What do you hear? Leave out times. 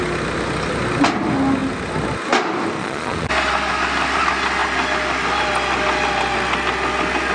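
Heavy diesel earth-moving machinery running steadily under load.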